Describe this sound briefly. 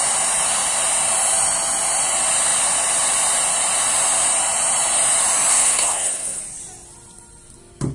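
Electric heat gun switched on with a click, its fan coming up to speed and running steadily with a high whine as it blows hot air over wet resin.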